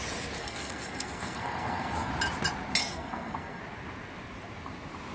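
A metal spatula clinks and scrapes a few times against a flat steel roti griddle and the cart's metal top, over steady street noise.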